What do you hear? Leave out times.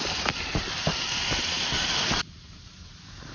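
Traxxas TRX4 RC crawler's electric motor and gears whirring as it climbs a fallen log, with scattered clicks and scrapes from the tires and chassis.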